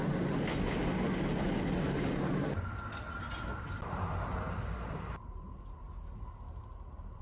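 Kintetsu Hinotori electric express train pulling into an underground station platform, loud running noise for the first few seconds. After a cut comes a quieter stretch with a steady tone and a few clicks at the train's coffee vending machine. Finally the low, steady running noise inside the moving train's cabin, with a faint steady hum.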